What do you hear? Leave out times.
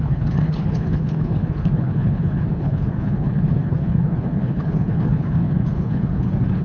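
Running noise of an E5 series Shinkansen heard inside the passenger cabin.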